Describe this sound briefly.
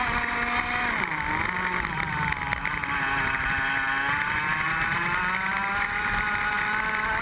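Iame X30 125cc two-stroke kart engine at race pace, recorded on board.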